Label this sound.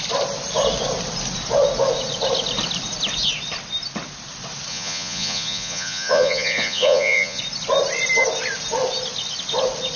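animal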